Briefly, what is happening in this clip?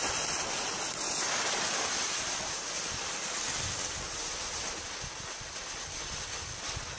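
Several ring-shaped ground spinner fireworks spraying sparks, making a steady rushing hiss.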